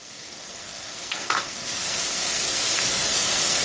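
Steady background hiss that grows gradually louder, with a single light click about one and a half seconds in.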